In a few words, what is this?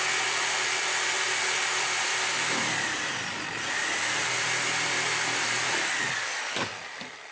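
reciprocating saw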